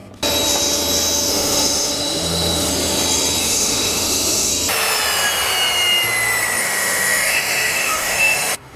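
Power saws cutting boards: a table saw running through a cut, then, after an abrupt change about four and a half seconds in, a handheld circular saw on a guide rail cutting, its pitch sagging slowly under load. The sawing stops suddenly shortly before the end.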